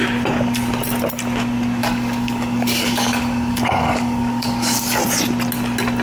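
Spoon and chopsticks clicking and clinking against bowls and dishes while someone eats, with a sharper knock about four seconds in, over a steady low hum.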